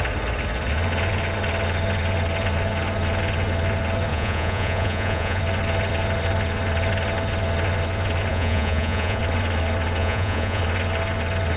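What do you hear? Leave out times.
Compact tractor's diesel engine idling steadily, a constant low hum.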